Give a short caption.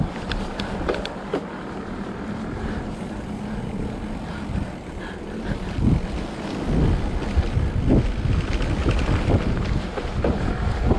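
Mountain bike rolling over a wet, muddy trail: wind buffeting the microphone, a low rumble of tyres on rough ground, and frequent short clicks and rattles from the bike over bumps.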